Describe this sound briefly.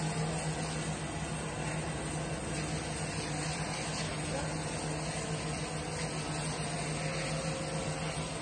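Multi-blade sawmill machine running steadily as a squared timber block is fed through it on rails and sawn into boards: a constant low hum under an even hiss, with no change in level.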